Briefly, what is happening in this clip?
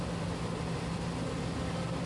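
Heavy rain pouring down in a steady hiss.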